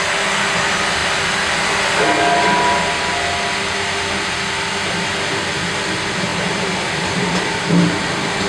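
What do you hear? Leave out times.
Fİ.120 hydraulic vertical band saw sawing a log fed on an automatic log carriage: a loud, steady machinery hiss with a thin high whine running through it, and a few short knocks and clunks scattered through.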